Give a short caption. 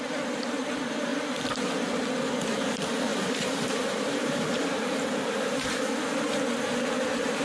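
Honeybees buzzing steadily around their nest in the ground, disturbed by digging.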